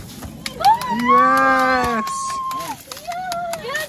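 A heavy thud as a climber drops onto a bouldering crash pad, followed about a second later by a long drawn-out wordless cry from a person, and a shorter, higher cry near the end.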